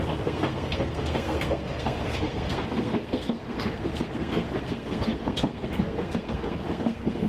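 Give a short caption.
Diesel-hauled train passing on the track.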